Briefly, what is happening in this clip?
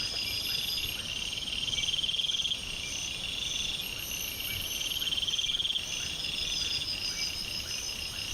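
Crickets and other night insects chirping in a repeating pattern.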